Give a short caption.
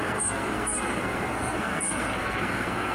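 Boeing 767-300ER freighter's General Electric CF6 turbofans on final approach and flare: a steady jet rumble with a faint high engine whine.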